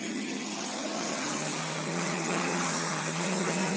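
SUV engine revving hard under load while the vehicle pushes through deep mud; its pitch climbs about one and a half seconds in and then holds at high revs, getting louder.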